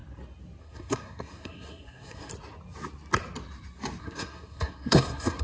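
Fingers prying open the tucked end flap of a cardboard retail box: scattered sharp cardboard clicks and taps, the loudest about four and a half seconds in.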